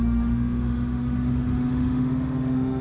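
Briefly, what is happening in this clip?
Car engine accelerating.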